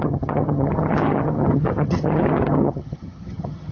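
Loud wind buffeting the phone's microphone, which stops suddenly about three quarters of the way through, leaving only a few faint clicks.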